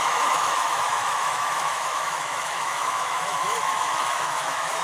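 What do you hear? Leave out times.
A large crowd cheering and applauding, with scattered shouts and whoops, slowly dying down.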